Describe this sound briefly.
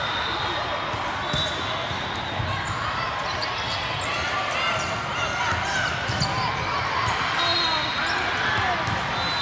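Volleyball being played in a large, echoing tournament hall: a steady din of many voices from spectators and players, with the sharp smacks of the ball being served, passed and spiked during a rally. Short high-pitched tones come and go over the din.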